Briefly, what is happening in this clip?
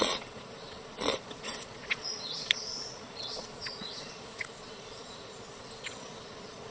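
Steady buzzing of insects in woodland.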